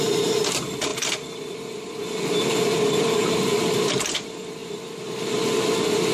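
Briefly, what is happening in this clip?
Brown & Sharpe #00 automatic screw machine running and cutting copper stock under a flow of cutting oil: a loud, steady mechanical hum with a constant tone.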